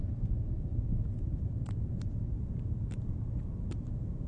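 Wind buffeting the microphone as a steady low rumble, with about five short, sharp clicks from about two seconds in.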